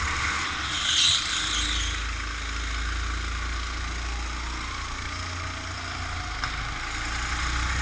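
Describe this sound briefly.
Go-kart being driven hard, its motor pitch rising again and again as it accelerates out of the corners.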